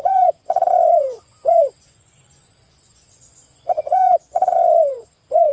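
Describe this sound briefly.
Spotted dove cooing.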